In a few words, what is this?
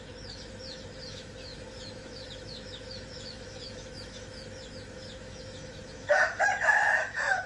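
chickens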